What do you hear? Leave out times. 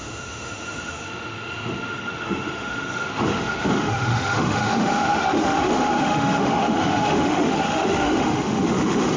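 Hanshin 1000 series electric train running in close past the platform.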